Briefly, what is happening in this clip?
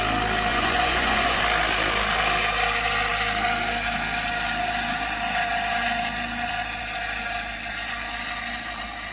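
Align T-Rex 600 radio-controlled model helicopter in flight, a steady high rotor and motor whine with several pitched tones.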